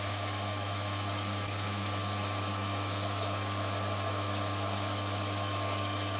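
Metal lathe running steadily with its chuck turning, a constant hum over an even mechanical whirr. It cuts off abruptly just before the end.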